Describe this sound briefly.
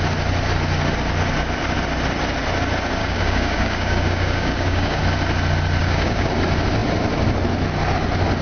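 MIDACO automatic pallet changer running, moving a large loaded pallet slowly along its rails into a YCM vertical machining center, with a steady low mechanical hum from the machinery.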